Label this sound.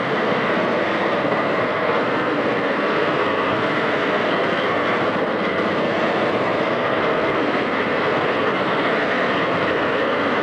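aircraft engine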